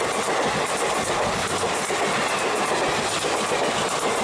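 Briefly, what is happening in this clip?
Blue ICF passenger coaches of an express train passing close at high speed. The wheels make a steady loud rush on the rails, with clickety-clack over the rail joints.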